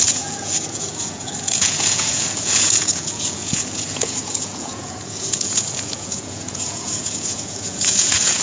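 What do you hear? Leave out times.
Dry, gritty brown dirt being crushed and crumbled by hand and dropped in handfuls onto a pile, a crunching, crumbling sound with many small sharp cracks and sprinkling grains.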